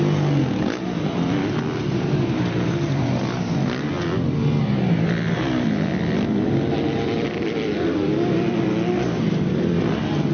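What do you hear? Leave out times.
Several motocross bike engines racing together, revving up and dropping back again and again, with their pitch rising and falling over and over.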